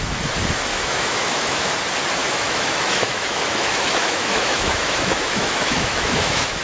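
Pool water splashing and sloshing close to the microphone: a steady rushing hiss.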